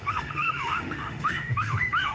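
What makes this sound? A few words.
puppy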